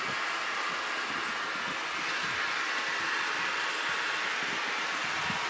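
Water pouring steadily into a lined pool as it is filled, an even rushing hiss with no change in level.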